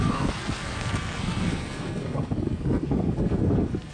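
Wind buffeting the camera's microphone: a gusty low rumble that grows stronger in the second half.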